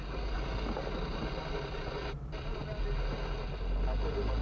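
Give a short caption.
Car engine and tyre noise heard from inside the cabin while driving slowly, the low rumble swelling a few times as the car speeds up.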